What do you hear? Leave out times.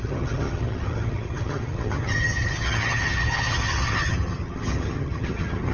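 Freight train cars (steel gondolas, covered hoppers, a tank car) rolling past and slowing down, with a steady rumble of wheels on rail.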